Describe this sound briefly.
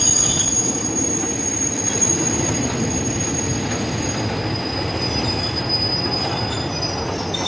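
Thai ordinary passenger train pulling into a station.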